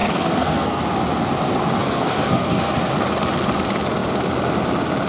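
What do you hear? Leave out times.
Steady drone of a distant firefighting helicopter in flight, mixed with wind noise on the microphone.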